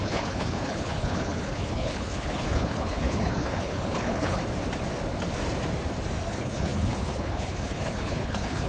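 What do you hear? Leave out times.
Freight wagons rolling past on the track: steel wheels clicking over the rail joints above a steady rumble of running gear.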